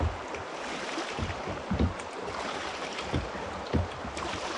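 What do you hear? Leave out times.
Rapids of a small river rushing steadily past kayaks.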